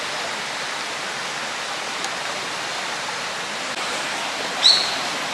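Steady hiss of forest ambience, with one short high bird chirp about four and a half seconds in.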